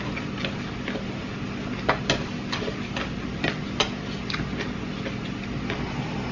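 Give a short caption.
Close-up eating sounds: scattered small clicks and smacks of chewing and of gloved fingers picking at food on a plate, at an irregular pace, over a steady low hum.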